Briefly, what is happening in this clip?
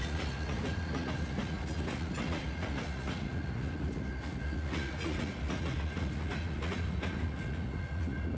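Norfolk Southern EMD SD40-2 diesel locomotives passing with a steady low engine rumble.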